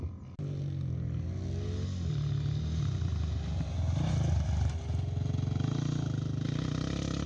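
Off-road motorcycle engine revving hard as a dirt bike accelerates along a dirt track, its pitch climbing and falling with the throttle. It gets suddenly louder about half a second in.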